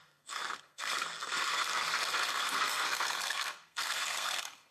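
Makita cordless impact wrench running in four bursts, the longest about two and a half seconds, as it loosens a bolt of a Honda Civic's lower engine mount.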